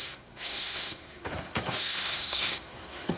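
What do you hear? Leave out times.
Aerosol spray-paint can hissing in bursts as it paints a wall.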